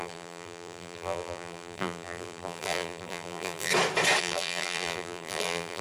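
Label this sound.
cookware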